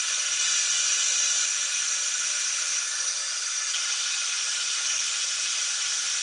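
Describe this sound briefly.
Metal lathe taking a turning cut along a metal bar with a carbide-insert tool: a steady high-pitched hiss as the chips curl off.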